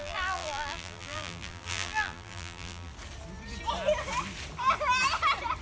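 Children's high-pitched voices calling out in wordless, wavering tones, once at the start and again about three and a half seconds in. A few brief rustles, like footsteps in dry fallen leaves, in between.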